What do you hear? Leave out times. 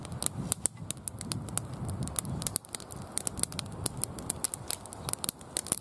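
Small wood fire of split kindling and dry grass tinder crackling, with a dense, irregular stream of sharp pops and snaps.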